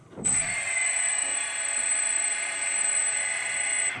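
The DJI Phantom's brushless motors spinning with no propellers fitted: a steady, high-pitched whine of several tones that starts abruptly about half a second in and cuts off at the end.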